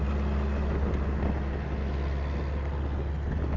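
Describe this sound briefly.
UAZ-469 off-roader's engine running steadily on the move, heard from inside the open cab as a constant low drone mixed with wind and road noise. Scattered short clicks and knocks are heard throughout.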